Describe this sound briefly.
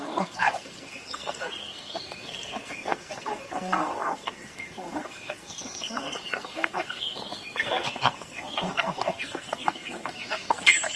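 A flock of chickens clucking and calling while feeding, many short calls overlapping.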